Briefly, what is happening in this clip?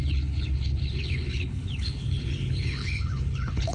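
Rural outdoor ambience with faint fowl-like calls over a steady low rumble.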